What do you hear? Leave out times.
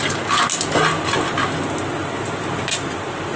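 Popcorn kernels being stirred in hot oil in a steel wok with a metal spatula.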